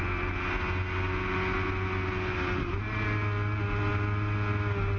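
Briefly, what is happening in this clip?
Onboard sound of a track-day motorcycle engine running hard at high revs, with wind and road rush.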